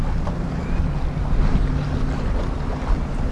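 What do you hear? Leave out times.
Wind rumbling on the microphone aboard a boat on open water.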